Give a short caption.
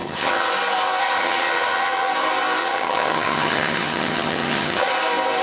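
Freight train's diesel locomotive air horn blowing a chord in a long series of blasts with brief breaks, as the train passes close by. Underneath, the hopper cars' wheels clatter over the rail joints.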